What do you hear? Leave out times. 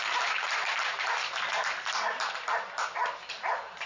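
Audience applause dying away.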